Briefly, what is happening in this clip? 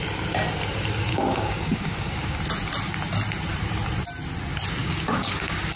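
Sliced bitter gourd with curry leaves and green chilli frying in hot oil: steady sizzling broken by many sharp crackles and pops, with the pieces being stirred in the pan.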